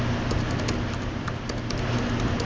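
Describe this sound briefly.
Typing on a MacBook Pro's built-in keyboard: irregular key clicks in short flurries over a steady low hum.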